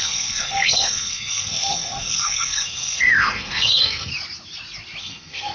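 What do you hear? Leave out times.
Night-time nature ambience.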